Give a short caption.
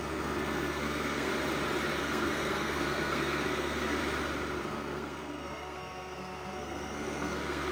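ECOVACS DEEBOT N20 PRO PLUS cyclone dust-collection station running, sucking the dirt out of the docked robot vacuum's bin into its tank.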